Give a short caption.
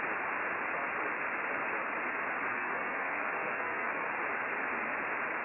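Icom IC-9700 receiving single sideband on an empty satellite downlink: a steady hiss of static with no voice in it.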